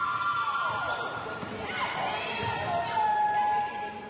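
Basketball shoes squeaking on a hardwood court as players cut and stop, in long drawn squeals of a second or more, a higher pair in the first second and lower ones from about halfway through, with a ball bouncing on the floor.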